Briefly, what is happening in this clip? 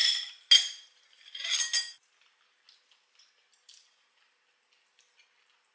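Metal spoons and forks clinking and scraping against ceramic bowls and plates as food is served and eaten.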